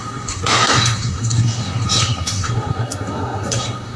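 A person eating by hand close to the microphone: soft wet chewing and squishy mouth and finger noises, with one sharper, louder click about half a second in and a few fainter clicks after.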